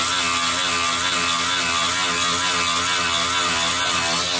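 A loud, steady mechanical drone from a motor-driven machine, with a low hum under a broad rushing noise; it cuts off suddenly at the very end.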